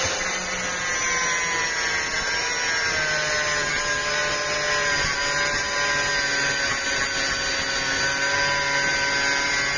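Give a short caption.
Electric angle grinder with an abrasive disc grinding the steel rivets of a motorcycle clutch housing: a steady high whine over the rasp of metal being ground.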